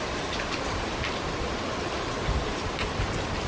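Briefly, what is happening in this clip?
Melting snow dripping off a roof.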